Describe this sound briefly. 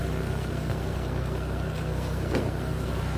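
Motorcycle engine running steadily at low speed, a low even hum, with a faint hiss over it.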